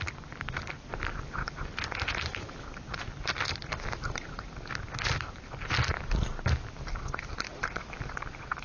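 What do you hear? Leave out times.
A cat crunching and chewing dry kibble close to the microphone, in bouts of crisp crunches separated by short pauses.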